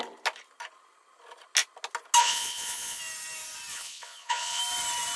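Handheld circular saw run twice, about two seconds each, with a steady motor whine, cutting the end of a laminated wooden rafter. A few light knocks come before it.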